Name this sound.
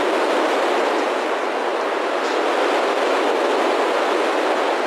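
starling flock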